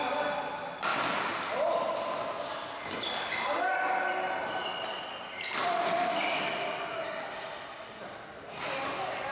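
Badminton rally: a string of sharp racket strikes on the shuttlecock, one every one to three seconds, echoing in a large hall, with shoes squeaking on the court floor between the hits.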